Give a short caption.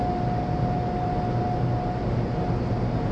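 Loud, steady machinery drone in a hydroelectric powerhouse: a low hum under a thin, steady high whine that drops out briefly now and then.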